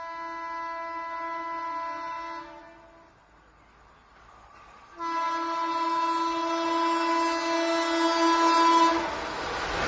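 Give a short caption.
Twin-tone horn of a WAP-4 electric locomotive sounding four long blasts, growing louder as the train approaches.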